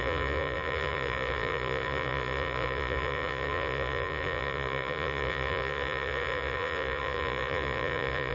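Formula Mazda race car's rotary engine running at steady revs on track, heard from an onboard camera, with wind and road noise over it.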